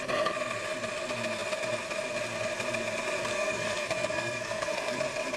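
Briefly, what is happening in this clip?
Homemade gasoline vapor burner running lit: a steady rushing flame noise carrying several constant humming tones, holding an even level without sputtering.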